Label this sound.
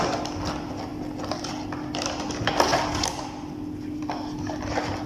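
plastic container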